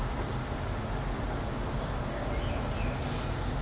Recording by my Neumann TLM102 inside room, near opened window